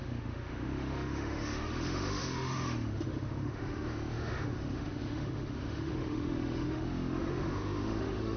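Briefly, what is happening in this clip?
Quad bike engine running hard on a muddy dirt track, its revs rising and falling as the rider works the throttle.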